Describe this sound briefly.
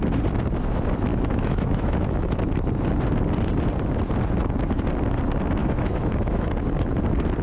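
Wind rushing over the microphone of a cruiser motorcycle riding at road speed, with the engine running underneath.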